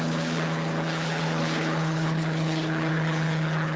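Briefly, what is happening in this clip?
Bell 47 helicopter's piston engine and rotor running steadily as it lifts off and flies away.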